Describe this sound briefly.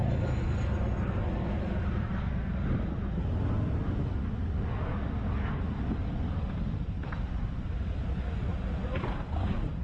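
Car driving at speed: steady road and engine noise with a deep rumble.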